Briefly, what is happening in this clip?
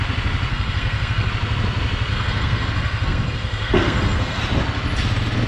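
Heavy machinery running in edited stretches. First a low, steady rumble from a Bobcat S650 skid-steer loader's diesel engine.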